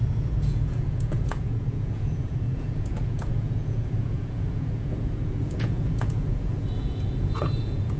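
Steady low hum with scattered light clicks and taps as a battery cell and the spot welder's copper electrodes are handled, one slightly louder click about seven and a half seconds in.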